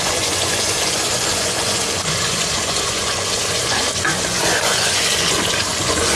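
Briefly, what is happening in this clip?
Duck pieces frying in an onion-and-spice masala in a pan, sizzling steadily.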